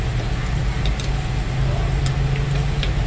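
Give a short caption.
Pork slices frying in shallow oil in an aluminium wok, with scattered sizzling crackles and chopsticks clicking against the pan as the pieces are turned. A steady low hum runs underneath.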